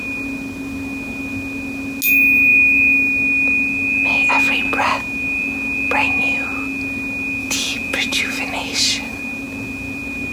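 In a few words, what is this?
tuning fork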